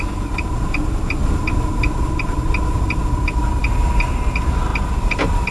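Car's turn-signal indicator clicking evenly at about three clicks a second over the low hum of the engine, with a faint steady high tone behind it. One sharper click near the end.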